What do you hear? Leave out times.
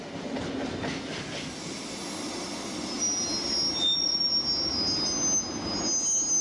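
Trains passing through the station.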